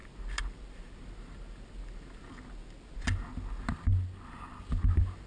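Action camera jolted while skiing over snow: a run of sharp knocks and low thuds over a faint hiss of skis, the loudest knock a little after three and a half seconds in and two more in quick succession about a second later.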